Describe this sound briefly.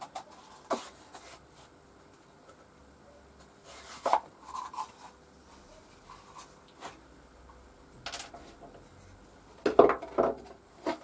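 Plastic dust-extraction pipe fittings and tools being handled on a workbench: a clatter.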